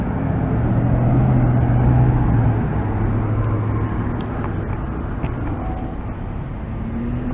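Street traffic: a car driving past through an intersection. Its engine and tyre hum swells over the first few seconds, then eases back to a steady background rumble.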